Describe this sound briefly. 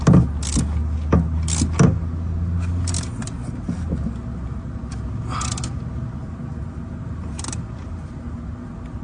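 A 3/8-inch ratchet socket wrench on an extension clicking in short, irregular strokes as it tightens a spark plug.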